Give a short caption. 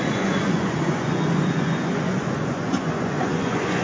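Steady street traffic noise.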